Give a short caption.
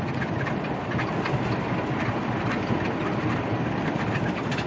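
Steady drone of a Peterbilt semi truck's engine and tyres on wet highway pavement, heard from inside the cab.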